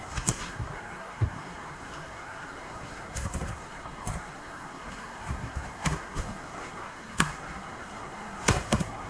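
Computer keyboard keys clicking: a handful of separate keystrokes at irregular intervals, two in quick succession near the end, over a steady hiss.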